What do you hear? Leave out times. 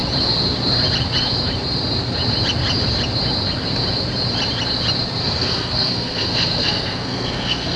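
Taiwan blue magpies giving short, harsh calls again and again, over a steady high, pulsing buzz.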